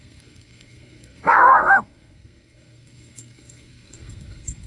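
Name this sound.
dog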